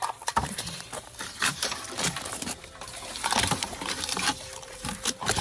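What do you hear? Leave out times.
Galvanized metal poultry waterer being handled and seated on its base pan in the snow: irregular knocks, clunks and scrapes.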